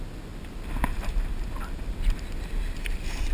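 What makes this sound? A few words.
fishing reel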